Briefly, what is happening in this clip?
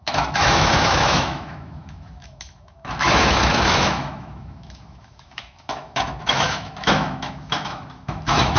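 A cordless power driver driving screws through the hinges into the steel garage door sections.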